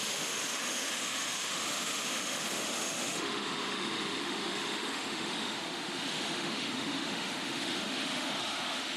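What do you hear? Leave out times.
Orenda OTF-3 aeroderivative industrial gas turbine, burning propane, running steadily on test.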